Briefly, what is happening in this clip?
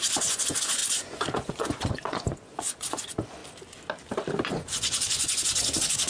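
Hand wire brush scrubbing rusty, wet air-compressor parts.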